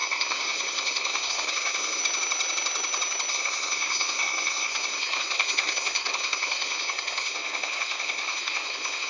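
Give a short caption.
Axial SCX10 Honcho RC crawler's electric motor and drivetrain running with the wheels off the ground: a steady gear whine with a fast, even rattle from the front axle, which is jumping for a reason the owner cannot find.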